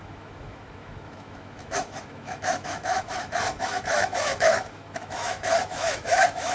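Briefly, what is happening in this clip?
Hand hacksaw cutting a short piece of air-conditioner tubing. Several sharp knocks and clatters of tools being handled come first.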